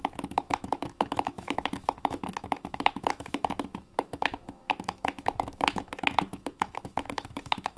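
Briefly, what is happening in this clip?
Fast typing on a small mechanical keyboard fitted with knurled, knob-shaped metal keycaps.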